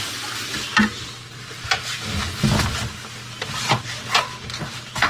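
Scattered light clicks and knocks from handling tools and plumbing fittings under a sink cabinet, about five in all, with a rustling stretch midway and a low steady hum underneath.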